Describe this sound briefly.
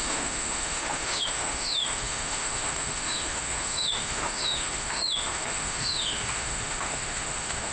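Garden ambience: a steady high insect buzz throughout.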